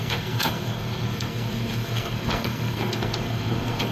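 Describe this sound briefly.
Light clicks and taps of a graphics card's metal bracket and board against a desktop computer's case and slot as the card is worked into place.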